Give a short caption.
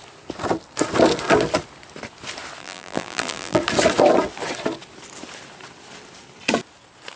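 Footsteps crunching through dry leaf litter and twigs in two short bursts.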